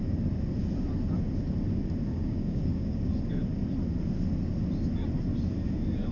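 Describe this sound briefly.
Steady low rumble inside a streetcar, heard from the passenger cabin, with faint scattered ticks and rattles over it.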